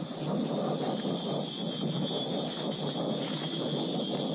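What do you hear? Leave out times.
Footsteps crunching and rustling through dry leaf litter on a forest trail, with scattered sharp snaps.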